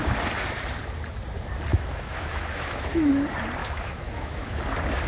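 Sea water washing past a sailboat's hull in gentle swells, with wind on the microphone and a few low thumps of wind buffeting. A short low tone sounds once about halfway through.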